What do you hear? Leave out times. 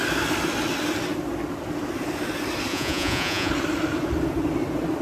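Remote-control toy quad bike driving on a tiled floor, its small electric motor and gears whirring steadily.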